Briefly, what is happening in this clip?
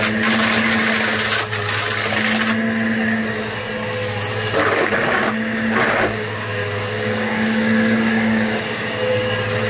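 Upright vacuum cleaner running on carpet, pushed back and forth.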